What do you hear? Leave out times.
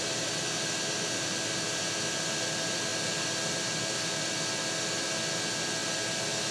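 Large shop vac (wet/dry vacuum) running steadily, a constant rush of air with several steady whining tones, its hose drawing yellow jackets out of a nest entrance.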